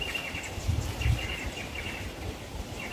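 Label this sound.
bird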